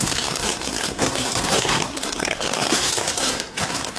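Plastic snack-chip bag crinkling as it is handled and rummaged, an irregular run of crackles with a few short pauses.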